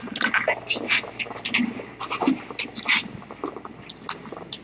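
Kittens suckling on a nursing mother cat: faint, irregular wet smacks and clicks.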